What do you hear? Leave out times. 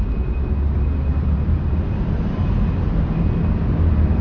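City road traffic: a steady low rumble of cars and buses running on a wide road.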